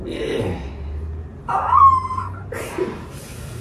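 A woman's brief high-pitched vocal squeal about two seconds in, sliding slightly down in pitch, with breathy exhales before and after it: her reaction to a chiropractic traction pull on her ankle.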